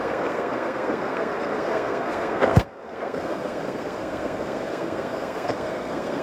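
Rushing whitewater of a river standing wave, a steady loud rush. Near three seconds in there is a sharp click and the rush drops away briefly, then resumes a little quieter.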